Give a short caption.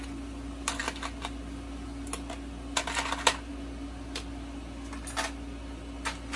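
Ice cubes cracking and clinking in a glass of cold milk: scattered short clicks and ticks, a few louder ones, over a steady low hum.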